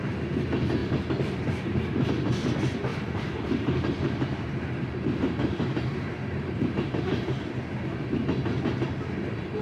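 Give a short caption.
BNSF coal train's cars rolling past a level crossing.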